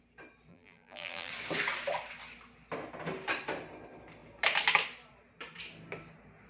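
Washing up at a kitchen sink: the tap runs for about two seconds, then come splashes and the short knocks and clatter of bowls and a cup being handled, the loudest burst just before the five-second mark.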